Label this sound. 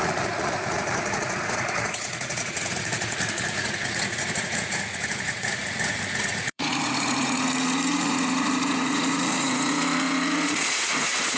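car engine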